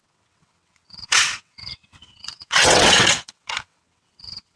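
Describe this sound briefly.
DevonPro 22-inch 58cc two-stroke chainsaw being pull-started on choke for its first start.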